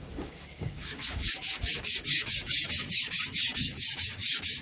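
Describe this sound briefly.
A strip of abrasive cloth is pulled back and forth shoeshine-style across a carved wooden half-hull, sanding its waterlines.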